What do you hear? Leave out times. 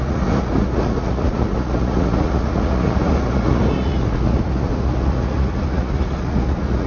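Steady wind and road rush on a helmet-mounted action camera while riding a motorcycle, with the engine running underneath. The noise is heaviest in the low end.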